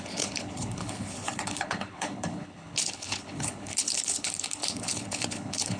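Foil-laminated Nescafé 2-in-1 instant coffee sachets torn open and crinkled between the fingers: a run of sharp, papery crackles with a quieter pause about one and a half seconds in.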